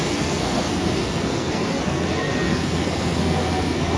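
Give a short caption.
Nankai 8300 series electric train standing at the platform, its onboard equipment giving a steady low hum.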